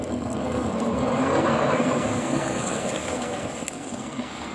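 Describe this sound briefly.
Blizzard wind and wind-driven snow on the microphone.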